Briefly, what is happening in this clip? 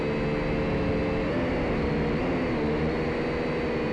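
Syma X5C quadcopter's small motors and propellers whining loudly and steadily, picked up by the drone's own onboard camera.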